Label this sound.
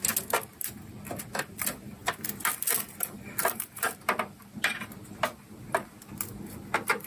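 cockatiel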